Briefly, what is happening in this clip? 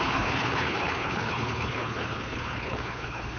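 A bus engine running as the bus drives close past and pulls away up the road.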